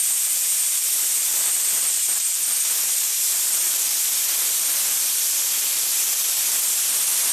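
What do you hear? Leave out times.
Oxford CUTmaker 551 air plasma cutter cutting through a 35 mm thick steel block, beyond its rated 31 mm capacity.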